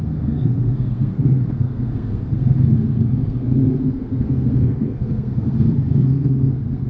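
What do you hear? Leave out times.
Low, steady rumble of a car's engine and road noise heard from inside the cabin as the car creeps forward in slow traffic.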